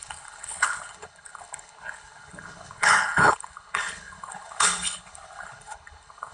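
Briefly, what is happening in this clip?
A metal spatula scraping and clanking against a non-stick wok as chicken pieces are stirred through a simmering sauce, with about six sharp knocks spread out.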